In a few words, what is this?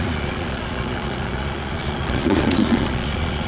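engine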